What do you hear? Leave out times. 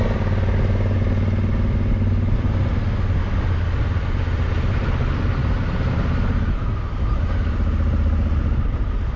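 Honda CRF1100L Africa Twin's parallel-twin engine running as the motorcycle rides along, its note shifting up and down several times.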